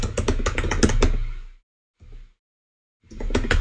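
Typing on a computer keyboard: a fast run of keystrokes for about two seconds, then a single keystroke and a second or so of silence.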